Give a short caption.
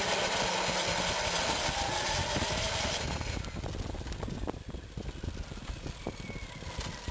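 DC motor driving a homemade electric bicycle through a MOSFET PWM controller, running with a loud whine and hiss.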